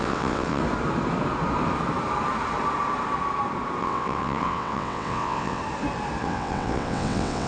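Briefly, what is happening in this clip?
R68 subway train pulling into a station with a steady rumble of wheels on rail.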